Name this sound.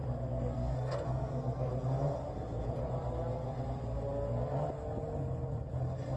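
car engine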